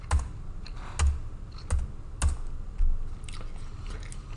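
Computer keyboard keystrokes: about half a dozen separate, unevenly spaced key presses, each a sharp click with a low thump, while a spreadsheet formula is typed in.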